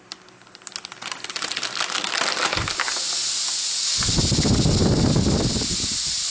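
A flameless heater pouch reacting with water inside a sealed MealSpec heater bag. Crackling and fizzing start about half a second in and build into a steady, loud hiss of very hot steam venting from the top of the bag and its steam holes, with a low rumble partway through.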